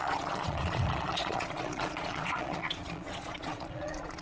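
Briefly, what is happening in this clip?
A spoon working through a pot of thick egusi soup with fish in it.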